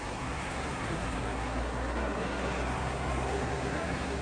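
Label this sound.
engine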